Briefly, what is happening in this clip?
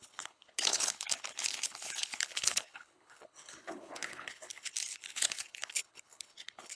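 Trading cards and their plastic and paper packaging being handled, with crinkling and tearing rustles in repeated bursts.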